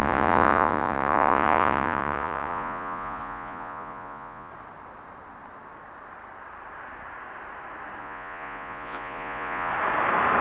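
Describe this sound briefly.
Road traffic: cars passing one after another, each a rush of tyre and engine noise that swells and fades. About five go by.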